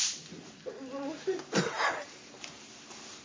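A throw-down bang snap cracking sharply as it hits the concrete just after the start, followed by a shorter, softer pop around one and a half seconds in.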